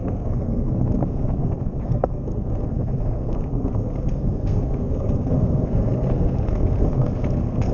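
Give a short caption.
Mountain bike riding over a loose gravel road: a steady low rumble of knobby tyres on stones mixed with wind on the microphone, with scattered faint clicks of gravel and bike rattle.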